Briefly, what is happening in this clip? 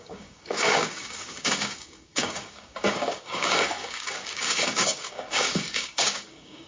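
Small plastic bags of SATA cables and screws crinkling and rustling as they are handled and laid down, in short irregular rustles with a few sharper crackles.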